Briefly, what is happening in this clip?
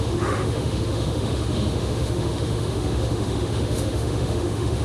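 Steady low hum with a faint constant tone.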